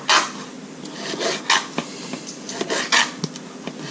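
Kitchen knife cutting a raw snapper fillet into cubes on a plastic cutting board: several separate knife strokes, each a short sharp tap as the blade meets the board, with a light rubbing between them.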